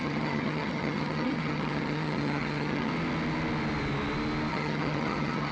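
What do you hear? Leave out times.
Small drone's electric motors and propellers running loud and steady as it climbs.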